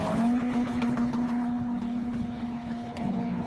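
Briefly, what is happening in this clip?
Two Opel hatchbacks, a Kadett and a Corsa, revving their engines at a drag strip start line.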